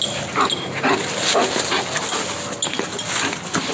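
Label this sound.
dog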